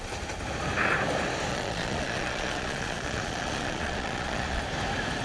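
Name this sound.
sailboat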